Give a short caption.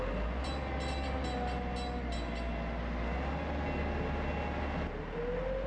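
Forklift engine running, its pitch rising and falling as it moves.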